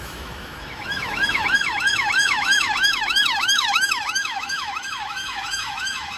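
UK police car siren on a fast yelp from a Vauxhall Astra estate on blue lights, starting about half a second in and sweeping up and down about two to three times a second, then cutting off at the end. Before it, a low rumble of road traffic.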